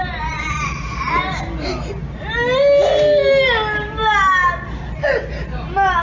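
A young boy's high voice making drawn-out, whiny wailing sounds without words, sliding up and down in pitch, several in a row and loudest in the middle. A short sharp sound comes near the end.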